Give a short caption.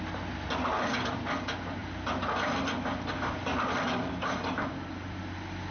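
Diesel engine of a tracked auger drilling rig running steadily.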